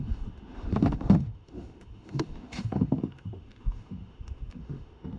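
Irregular knocks and bumps on a plastic fishing kayak's hull and fittings as a freshly caught grouper is handled aboard, over a faint steady high whine.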